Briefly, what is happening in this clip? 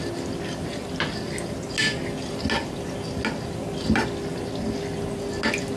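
Uncooked rice poured from a plastic bag into a glazed ceramic kamameshi pot.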